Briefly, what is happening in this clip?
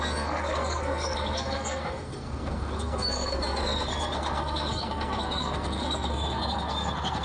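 Shantui crawler bulldozer working: its diesel engine running steadily under load, with scattered short squeaks from its steel tracks.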